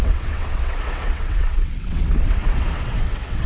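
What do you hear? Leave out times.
Skis hissing and scraping over chopped-up piste snow, swelling and fading with each turn.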